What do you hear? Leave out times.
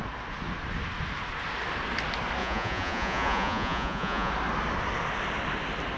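Wind noise on the microphone of a moving bicycle: a steady rushing that swells and eases a couple of times.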